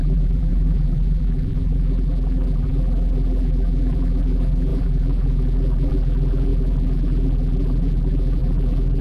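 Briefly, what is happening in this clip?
2009 Toyota Camry's 3.5-litre 2GR-FE V6 running steadily, heard from inside the cabin. The engine is misfiring, with stored codes for a cylinder 1 misfire and random multiple misfires; diesel in the tank is suspected.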